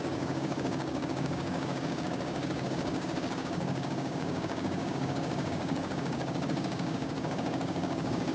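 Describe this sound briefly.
Robinson R44 helicopter hovering close by.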